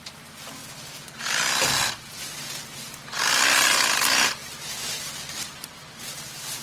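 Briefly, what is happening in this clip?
Brush and blackberry vines rustling and tearing as they are pulled away by hand, in two bursts.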